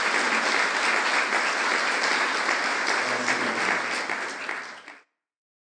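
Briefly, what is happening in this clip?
Audience applauding steadily, a dense patter of many hands clapping.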